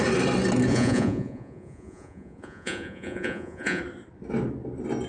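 A metal stovetop lid on a Sabah S103 wood stove scraped across the top plate with the stove's tongs and lifted off. This is followed by several sharp metal clinks and knocks as the lid and tongs are handled.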